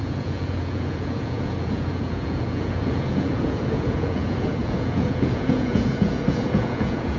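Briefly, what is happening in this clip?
NJ Transit GP40PH-2B diesel locomotive and its passenger coaches rolling past and pulling away.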